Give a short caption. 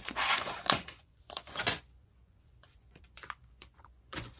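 Storage pouches and envelopes rustling and crinkling in irregular bursts as cutting dies are handled and slipped into them.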